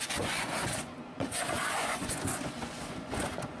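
Cardboard shipping box being pulled open and handled: flaps and sides scraping and rustling, with a few knocks, loudest from about one and a half seconds in.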